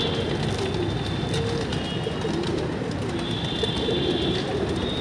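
A large flock of domestic pigeons cooing, many soft coos overlapping without a break.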